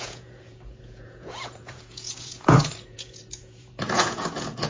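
Cash and savings materials being handled: scattered light clicks, one sharp clack about two and a half seconds in, and a stretch of rustling with a zip-like sound near the end.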